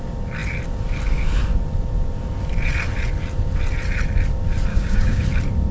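Wind rumbling on the microphone, with soft scraping noises coming every second or so from a small ice-fishing spinning reel being cranked as a fish pulls on the line.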